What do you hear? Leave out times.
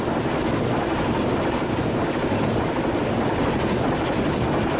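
Loaded coal hopper wagons of a fast freight train rushing past close by, a loud steady rumble with wheels clicking over the rail joints.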